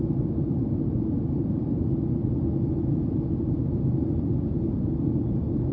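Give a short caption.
Steady low rumble inside a jet airliner's cabin in flight: engine and airflow noise heard at a window seat.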